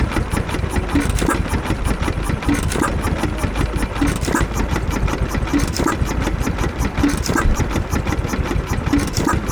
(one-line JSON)
{"title": "Back Ln, York, UK - Ryedale Show ... static engine ...", "date": "2017-07-25 12:20:00", "description": "Static engine ... pre WW1 Amanco open crank hit and miss general machine ... used to power farm machinery or as a water pump ...", "latitude": "54.25", "longitude": "-0.96", "altitude": "50", "timezone": "Europe/London"}